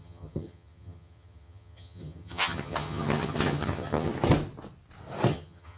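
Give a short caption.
Clear plastic comforter bag crinkling and rustling as a folded comforter is pulled out of it and set down on a cardboard box, with a few soft thumps. A few light handling clicks come first.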